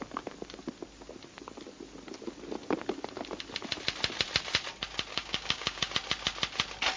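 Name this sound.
typewriter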